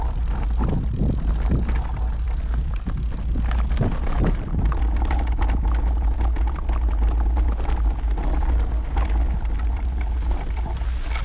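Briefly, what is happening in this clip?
Wind buffeting the microphone over the tyre noise and chassis rattle of a Pole Voima mountain bike rolling down a rocky dirt singletrack, with frequent knocks as it rides over stones and bumps.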